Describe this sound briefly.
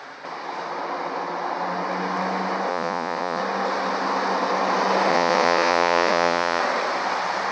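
Heavy lorries passing one at a time on a main road: tyre roar and diesel engine noise swell as each one approaches and fade as it goes by. There are three passes, each broken off abruptly, and the last carries a steady low engine drone.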